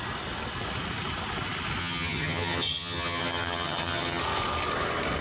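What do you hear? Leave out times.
Motorcycle engine running under way, with road and wind noise.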